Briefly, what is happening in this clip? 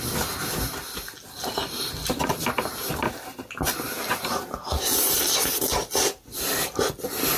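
Close-up eating sounds: slurping rice vermicelli noodles, with wet chewing and breathing through the nose, and small clicks of a plastic fork against a styrofoam container.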